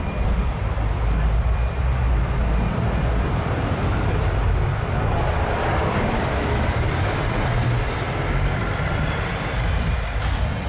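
City street traffic rumbling, with a double-decker bus passing close by, loudest about halfway through.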